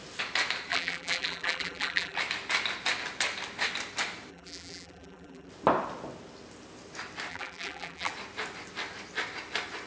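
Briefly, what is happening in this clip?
Diced onions sizzling steadily in hot bacon fat in a stainless steel sauté pan.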